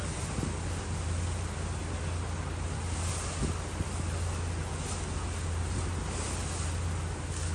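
Boat running at speed: a steady low engine drone with water rushing along the hull and wind buffeting the microphone.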